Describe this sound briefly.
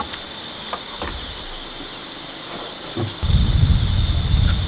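Steady chorus of insects chirping, a high-pitched pulsing buzz, with a few light clicks.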